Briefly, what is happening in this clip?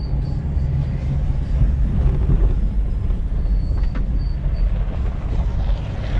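Toyota FJ Cruiser's V6 engine and road rumble heard from inside the cabin while driving. The engine hum shifts in pitch a few times as the speed changes.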